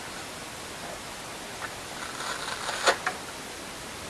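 Steady faint hiss from a small onboard camera, with rustling from about two seconds in, a sharp click a little after three seconds and a smaller click just after it: handling noise as the model airplane carrying the camera is moved.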